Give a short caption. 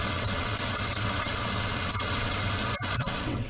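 Indesit front-loading washing machine in its wash phase: water sloshing as the drum turns a load of towels, with a steady machine hum.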